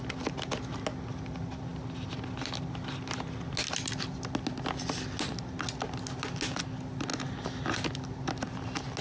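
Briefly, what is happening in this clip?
Clear plastic blister packaging crinkling and clicking as it is handled and snipped with small nippers, with irregular sharp clicks throughout.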